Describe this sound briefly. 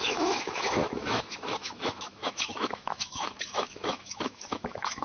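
Ice being bitten and crunched between the teeth, a dense run of sharp cracks and crunches as it is chewed.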